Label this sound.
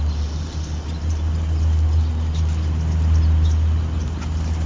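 vehicle engine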